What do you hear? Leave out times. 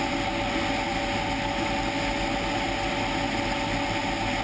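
Helicopter in steady flight: engine and rotor running evenly, a steady hum over a rushing noise.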